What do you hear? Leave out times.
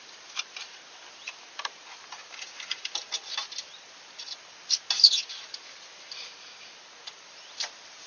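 Playing kittens' paws and claws tapping and scratching on a glass pane and a concrete step.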